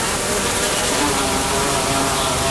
Lavacquerie, France - Bees
Bees on a Passiflore Tree at Les Esserres
Binaural recording with Zoom H6
21 August 2015, 14:46